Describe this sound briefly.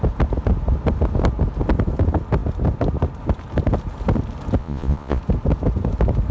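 Wind buffeting the microphone outdoors: a loud, unsteady low rumble with rapid, irregular crackling.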